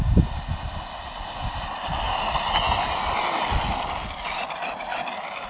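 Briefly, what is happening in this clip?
Tamiya DT-03 Neo Fighter RC buggy's brushed Torque-Tuned 540 motor and gear drive whining as the buggy runs.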